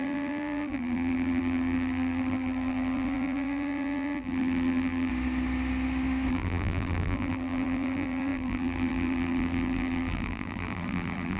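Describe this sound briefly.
Onboard sound of a Formula BMW single-seater's 1.2-litre four-cylinder motorcycle-derived engine at racing speed. The engine note climbs under acceleration and drops sharply at each upshift, several times.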